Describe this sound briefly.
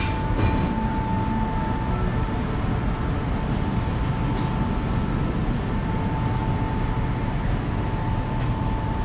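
Steady rumbling restaurant ambience: ventilation noise with a constant high hum and a faint murmur of distant voices.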